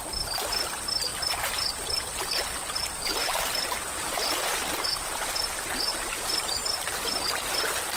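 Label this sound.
water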